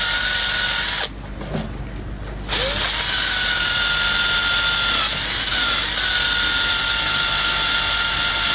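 Cordless drill spinning a wire brush against a metal propeller hub, scouring it clean. It makes a short run, stops for about a second and a half, then runs steadily with a high whine.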